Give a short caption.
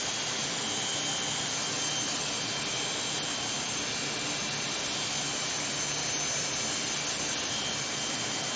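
Electric hair clippers running steadily, cutting short hair.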